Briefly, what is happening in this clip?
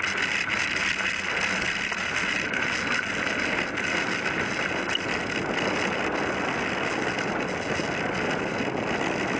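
Bicycle rolling along a gravel forest path: steady tyre noise on gravel, with frequent small rattles and clicks from the bike.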